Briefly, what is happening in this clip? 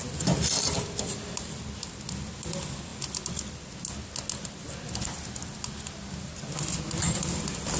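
A pet mouse moving about its cage: faint, irregular small clicks and taps.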